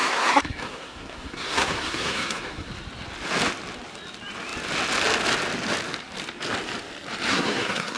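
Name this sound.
fish splashing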